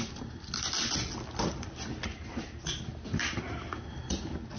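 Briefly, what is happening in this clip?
Hook-and-loop (Velcro) panels on a nylon backpack being peeled apart by hand in several short rasping rips, with fabric rustling as the pack is handled.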